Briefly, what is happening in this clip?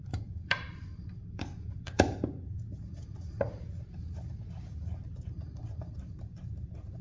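Hand screwdriver turning screws into a Kawasaki Ninja 400's plastic airbox lid: scattered clicks and knocks of the tool and screws against the plastic, over a steady low hum.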